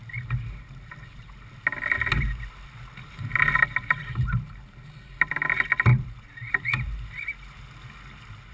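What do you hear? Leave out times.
Water rushing and splashing along the hull of a J/24 keelboat sailing under spinnaker, rising and falling in irregular surges, with some low wind rumble on the microphone.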